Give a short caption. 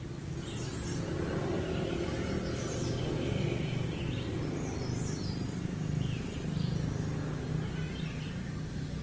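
Small birds chirping in short, scattered calls, over a steady low outdoor rumble.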